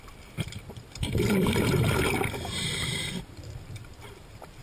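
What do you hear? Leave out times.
Underwater sound of a diver's breathing picked up close to the mask.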